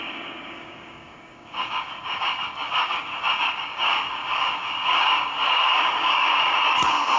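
Unreachable Void noise machine's distorted white noise: it fades away, then about one and a half seconds in returns pulsing from its tremolo, about three pulses a second slowing to about two. A sharp click comes near the end.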